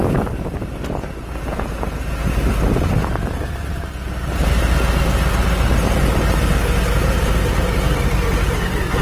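Cruiser motorcycle engine running with wind buffeting the microphone as the bike slows, then settling into a steady idle from about halfway through.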